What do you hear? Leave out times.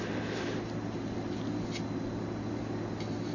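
Japanese kitchen knife paring the edges of a carrot round into a plum-blossom shape: soft scraping of the blade through the carrot with a few short sharp ticks, over a steady low hum.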